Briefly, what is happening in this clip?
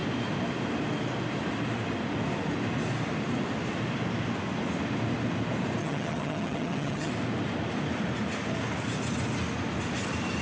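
Double-stack intermodal freight train rolling by: a loud, steady rumble of wheels on rail and cars passing.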